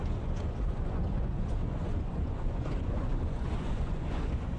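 Wind buffeting the microphone in a steady low rumble, over choppy water lapping and splashing, with a few faint splashes standing out.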